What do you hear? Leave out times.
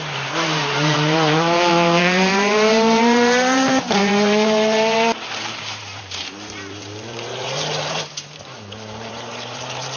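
Rally cars passing one after another at speed, each engine's pitch climbing through the gears and dropping back at every upshift.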